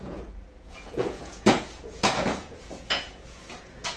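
A few sharp clattering knocks of hard objects striking each other, four in all, the loudest about one and a half seconds in, over a low steady hum.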